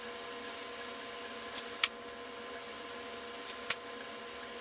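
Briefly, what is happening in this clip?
A steady machine-like hum in the room, with a few light taps and clicks as crumpled paper and card are pressed onto the painting board.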